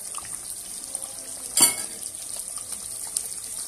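Beef curry simmering in the cooker pot, a steady faint bubbling hiss with small ticks, and one sharp knock a little under two seconds in.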